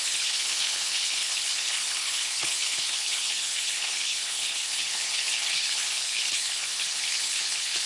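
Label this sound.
frying meat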